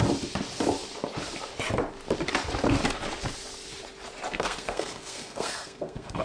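Power-supply EPS CPU cables being handled: irregular rustling with scattered light clicks and knocks of the cables and their connectors.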